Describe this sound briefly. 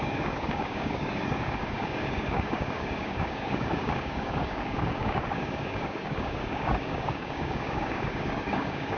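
Tour boat's engine running under way, a steady drone with a high whine, mixed with water rushing past the hull.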